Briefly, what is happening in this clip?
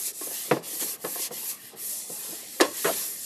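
A cloth rubbing back and forth across a wooden tabletop, wiping it down, with a few light knocks among the strokes.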